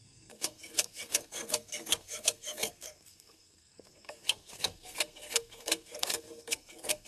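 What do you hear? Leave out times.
Machete blade scraping and chopping bark off freshly felled logs, in quick runs of sharp strokes with short pauses between runs.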